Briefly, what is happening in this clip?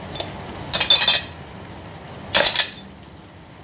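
Metal kitchen utensils clinking against dishes.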